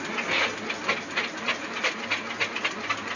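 Automatic agarbatti (incense-stick) making machine running: a steady motor hum with a rhythmic clacking, about three to four clicks a second, as it feeds and extrudes coated sticks.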